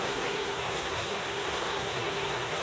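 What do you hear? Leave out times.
Steady wash of pool water noise as a swimmer sculls face-down through the water.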